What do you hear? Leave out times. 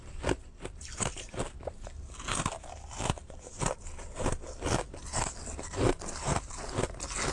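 Shaved ice crunching and crackling up close, a dense, irregular run of crisp crunches with no real pauses.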